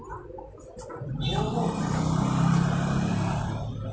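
A road vehicle passing by: its engine hum and road noise build about a second in, peak in the middle and fade toward the end.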